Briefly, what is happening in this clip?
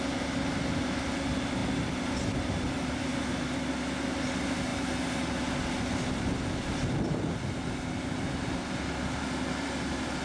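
Diesel truck engine running steadily at raised revs while the multilift trailer's hydraulic arm lifts and tilts a sugar cane bin.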